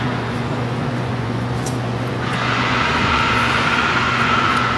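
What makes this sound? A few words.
urban hum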